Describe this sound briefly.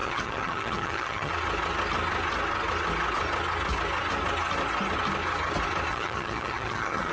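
Diesel tractor engine running steadily at idle.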